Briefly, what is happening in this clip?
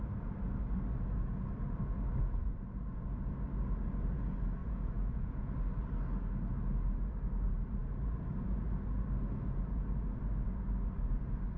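A car driving at a steady speed on a wet road: a continuous low rumble of engine and tyre noise.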